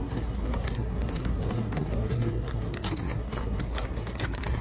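Plastic soft-bait packets crinkling and rustling as they are handled: a rapid, irregular crackle that grows busier in the second half, over a steady low rumble of wind and sea.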